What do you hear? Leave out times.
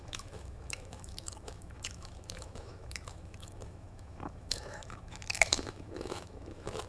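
Crisp, hollow pani puri shells crunching: bitten and chewed, and cracked open with fingers for filling.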